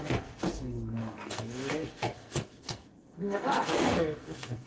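A run of sharp knocks or taps, several a second at times, with a person's voice between them.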